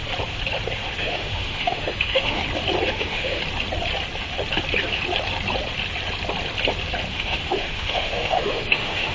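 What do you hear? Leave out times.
Water trickling steadily into a small garden pond.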